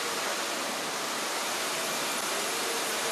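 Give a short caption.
Steady hiss of machinery or ventilation noise in a factory hall.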